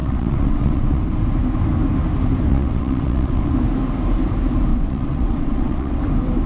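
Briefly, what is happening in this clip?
A steady, loud low rumble with no pauses.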